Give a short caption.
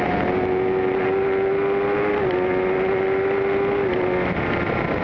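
Suzuki GSX-R750's inline-four engine pulling hard on track, its pitch climbing and falling through the corners.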